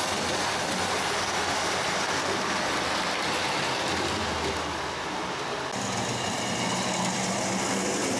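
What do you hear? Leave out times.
Electric model trains running on the layout's track.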